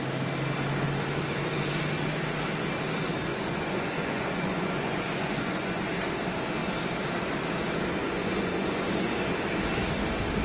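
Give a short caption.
Airbus A330-300 jet airliner under tow by a pushback tug: a steady jet whine and rush.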